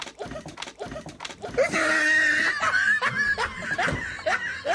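Women laughing hard and loudly: a high squealing laugh about two seconds in, then rapid repeated bursts of laughter, about three a second.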